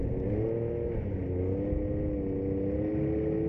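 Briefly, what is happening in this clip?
Yamaha Vector snowmobile's four-stroke three-cylinder engine running at steady cruising revs.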